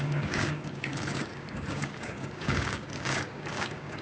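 Spatula stirring cooked macaroni through a thick cheese sauce in a glass pan: faint, wet squelching strokes repeating every second or so.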